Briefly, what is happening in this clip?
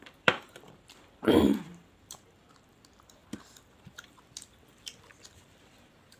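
Close-up eating sounds: soft chewing and biting of fried bora fritters, with scattered small crunches and mouth clicks.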